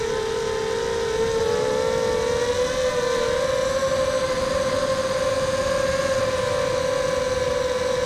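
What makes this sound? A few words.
quadcopter motors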